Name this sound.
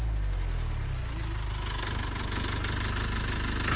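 jeep engine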